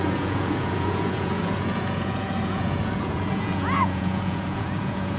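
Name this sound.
engine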